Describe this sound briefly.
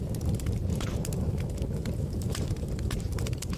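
Wood fire burning in a fireplace: a steady low rumble of flames with constant sharp crackles and pops from the burning logs.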